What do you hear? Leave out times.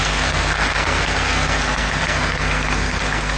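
Congregation applauding, a dense patter of many hands clapping that gradually dies down.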